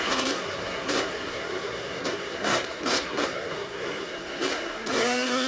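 Two-stroke Yamaha YZ295 dirt bike engine revving up and falling back again and again as the throttle is worked, with short sharp knocks and clatter scattered through it. About five seconds in, the engine settles into a steadier, higher-pitched run.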